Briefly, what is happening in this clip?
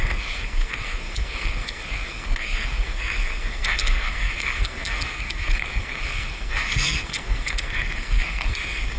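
Climber's footsteps crunching and scraping on loose limestone scree and rock, with irregular clicks of shifting stones, over a low rumble of wind on the body-worn camera's microphone.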